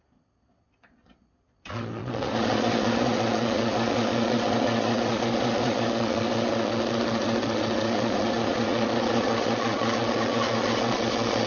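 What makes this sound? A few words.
power saw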